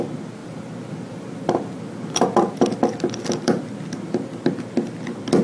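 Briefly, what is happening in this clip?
Metallic clicks and ticks of a pick tool turning the discs inside a Sargent & Greenleaf high-security disc padlock. A few scattered clicks come first.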